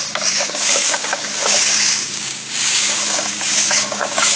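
Wooden alligator push-walker toy rolling over concrete: its wooden wheels grind and rattle with a gritty hiss while the alligators' wooden jaws clack irregularly as it is pushed along.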